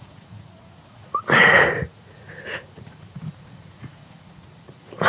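A man's forceful breaths out during kneeling cable rope crunches: a sharp exhale about one and a half seconds in, a faint one near three seconds, and a longer, louder breath out near the end as the set finishes.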